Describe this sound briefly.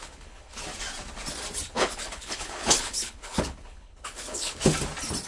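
Polystyrene foam packing and plastic wrap being pulled off a table saw.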